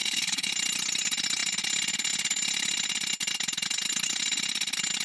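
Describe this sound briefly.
Two steel hammers beaten in fast alternation on the face of a cast steel anvil: a continuous, noisy clatter of ringing metal-on-metal blows. The hammering is done to knock out the magnetism left in the anvil by an electromagnetic lifter.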